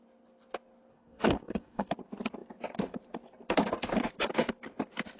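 A run of irregular light clicks, taps and knocks, starting about a second in.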